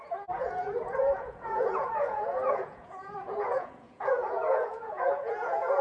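Several hounds baying and howling at once, their voices overlapping, as they run a mountain lion. The cry dips twice in the middle.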